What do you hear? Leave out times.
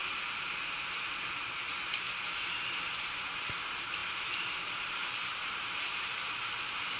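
Fire hose spraying water onto a burning city bus.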